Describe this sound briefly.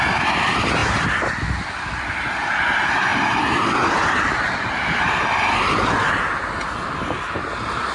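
Cars passing on a two-lane road, their tyre and engine noise swelling and fading several times.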